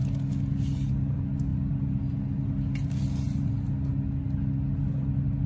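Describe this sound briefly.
Sphynx mother cat purring in a steady low drone while nursing her newborn kittens, with a few brief scratchy rustles over it.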